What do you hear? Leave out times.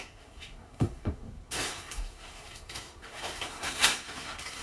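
Plastic packaging rustling and parts being handled, with scattered clicks and knocks as pieces are unpacked and fitted together.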